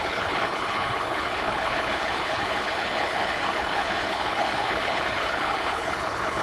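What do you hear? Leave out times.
Jeweller's gas torch flame hissing steadily, played on a metal belt buckle blank to heat it until the solder flows around the rope border.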